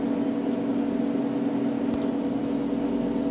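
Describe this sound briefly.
Panasonic split air conditioner indoor unit running with a steady hum, giving short single high beeps as it takes commands from the remote.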